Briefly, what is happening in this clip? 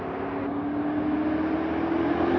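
Ford Mustang accelerating hard toward and past, its engine note climbing in pitch and growing louder.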